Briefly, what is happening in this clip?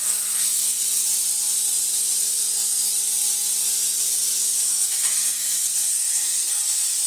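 Handheld power tool working wood.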